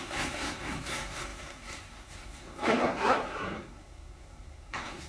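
A bread knife sawing through a crusty sesame bagel sandwich on a wooden cutting board: a run of quick back-and-forth strokes, then a louder, longer stroke about three seconds in as it cuts through, and one short stroke near the end.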